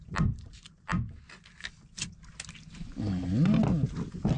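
A few sharp knocks about a second apart, then, about three seconds in, a drawn-out wordless vocal sound that bends up and down in pitch, with a short one just after.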